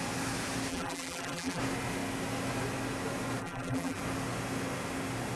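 Steady mechanical hum of a large CNC bridge mill running, with a constant low tone. A higher hiss fades out about one and a half seconds in.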